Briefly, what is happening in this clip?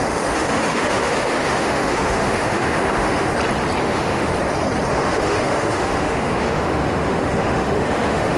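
Small ocean waves washing in over sand and around rocks at the shoreline: a steady, continuous surf wash.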